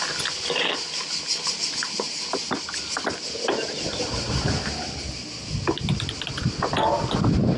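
Scott Speedster gravel bike being ridden over a gravel path: tyres crunching, with sharp clicks and rattles from the bike over bumps, under a steady high hiss. From about halfway a low rumble of wind on the microphone builds as the bike rolls onto paving.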